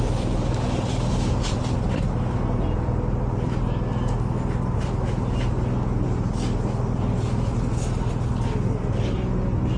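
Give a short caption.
A steady mechanical hum with a low, even drone, over light clicks and rustling.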